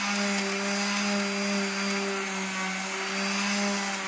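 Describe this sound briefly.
Electric orbital finishing sander running steadily, its pad sanding the old finish off a wooden cabinet door: an even motor hum with a hiss of abrasion over it.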